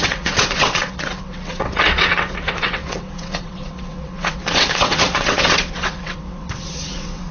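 Tarot deck being shuffled by hand: runs of quick clicks and snaps, in several clusters, with a short soft hiss near the end.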